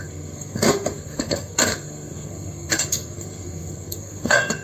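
Metal tongs clicking and clinking against the metal steamer as steamed rice-flour dumplings are picked out, about five sharp clinks at uneven intervals, the loudest near the end, over a low steady hum.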